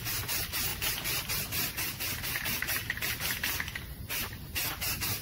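Aerosol can of Rust-Oleum spray-on gel coat hissing as light coats are sprayed on, with short breaks about three and a half seconds in.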